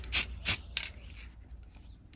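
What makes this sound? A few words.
spray can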